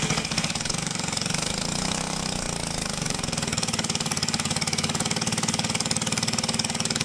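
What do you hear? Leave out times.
Small go-kart engine running on a hydraulic dyno as the flow control valve is worked by hand.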